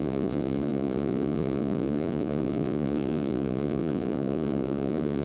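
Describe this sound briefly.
Steady, even cabin noise of a Boeing 737-500's CFM56 jet engines, heard from a seat over the wing as the airliner taxis and turns toward the runway.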